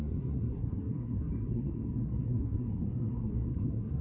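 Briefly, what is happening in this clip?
Steady jet engine and airflow noise inside an airliner cabin in flight, a constant low rumble with a faint steady hum above it.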